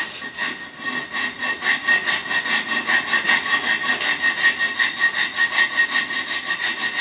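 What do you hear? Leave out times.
Hand file rasping on aluminium in rapid, even back-and-forth strokes, cutting out the corners of a channel for a linear rail.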